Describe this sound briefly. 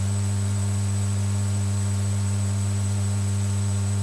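Steady low electrical hum with a few fainter higher overtones, unchanging throughout: mains hum in the recording chain.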